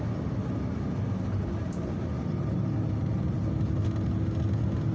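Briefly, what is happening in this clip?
Cabin noise of a Volgabus-5270.G2 city bus running on liquefied natural gas while driving.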